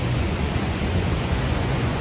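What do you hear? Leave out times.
Steady rushing of a fast mountain river.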